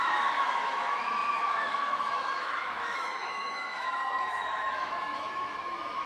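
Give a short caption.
A large crowd of students cheering and screaming for a dance team that has just been announced.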